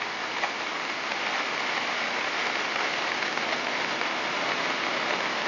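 Muddy floodwater rushing in a fast torrent over a road strewn with rocks and rubble after heavy rain, a steady hiss of moving water.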